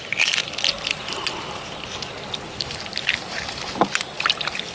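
Small wet clicks, scrapes and squelches of a knife and fingers working inside a bluegill as it is gutted, with a couple of sharper ticks about half a second and four seconds in, over a faint steady background hiss.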